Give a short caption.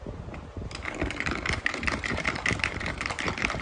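Ice cubes rattling and clinking against a glass mason jar as an iced coffee drink is stirred with a straw.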